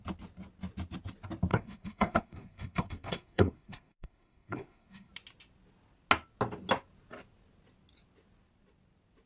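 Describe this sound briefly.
Food being prepared at a table.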